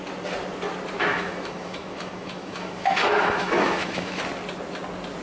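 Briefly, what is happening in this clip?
Countertop electric oven's mechanical timer ticking faintly and evenly over a faint steady hum.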